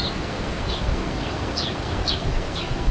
Tempelhofer Feld, Berlin, Deutschland - wind in poplar trees
place revisited, nice wind in the poplars
(SD702, S502ORTF)